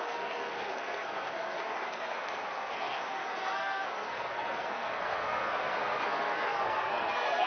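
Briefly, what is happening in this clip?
Ballpark crowd noise, with applause and scattered voices in the stands.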